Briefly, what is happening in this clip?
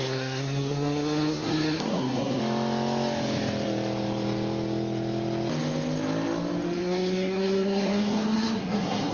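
Sport motorcycle engines revving hard through a run of corners. Their pitch climbs as they accelerate and drops again, with several abrupt breaks where one rise ends and the next begins.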